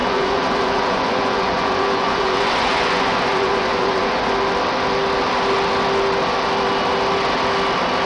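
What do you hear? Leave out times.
Automated handling line machinery running: a loud, steady mechanical drone with a pulsing mid-pitched tone that repeats at an even rate.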